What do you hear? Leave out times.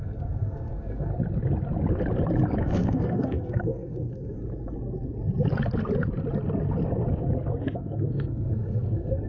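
Underwater sound of a scuba diver breathing through a regulator.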